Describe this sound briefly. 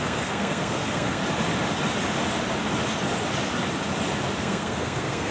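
Passenger express train running through a station at speed.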